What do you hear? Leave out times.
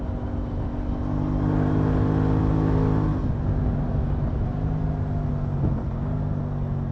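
Aprilia Tuono 660's parallel-twin engine running on the road. Its pitch holds steady in stretches and climbs through a long run of acceleration.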